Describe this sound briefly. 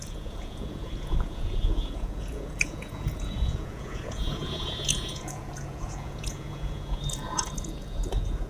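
A hand mixing rice with fish curry on a steel plate: soft wet squishing with scattered light clicks of fingers against the metal.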